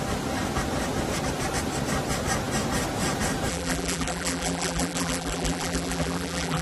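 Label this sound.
crayon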